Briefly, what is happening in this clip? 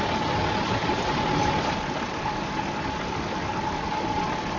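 John Deere combine corn head harvesting standing corn: a steady mechanical rush from the running header with one constant whine held throughout.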